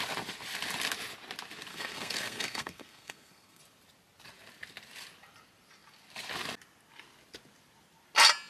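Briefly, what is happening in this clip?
Intermittent rustling and crinkling handling noises.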